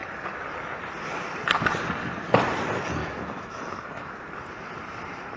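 Ice hockey skate blades scraping and carving on rink ice. About one and a half seconds in there are two sharp knocks a little under a second apart, the second the loudest, typical of a puck or stick striking.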